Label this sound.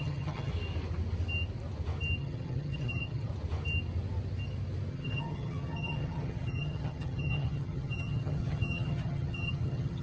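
reversing alarm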